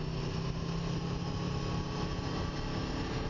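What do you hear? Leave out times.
Aprilia Tuono V4 1100 RR's 65-degree V4 engine heard onboard under way, running at steady revs with wind noise on the microphone.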